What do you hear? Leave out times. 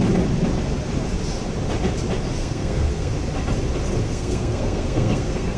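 Keihan limited express electric train running at speed, heard from inside the carriage: a steady rumble of wheels on rail.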